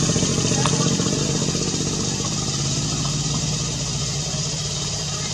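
An engine running steadily off-screen: a low hum with a fast, even pulse.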